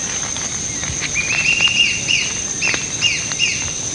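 Forest ambience: a steady high-pitched insect drone, with a bird's short chirps repeated two or three times a second from about a second in.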